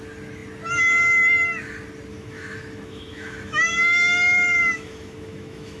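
Domestic cat meowing twice, the second meow longer than the first.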